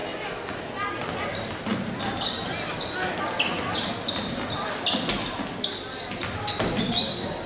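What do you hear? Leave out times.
A basketball dribbled on a hardwood gym floor during a game, with spectators' voices and chatter in a large, echoing gym.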